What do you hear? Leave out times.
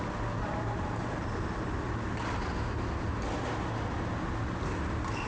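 Badminton being played on a wooden court: several sharp racket hits on the shuttlecock and a few short high squeaks, over a loud, steady rumbling noise.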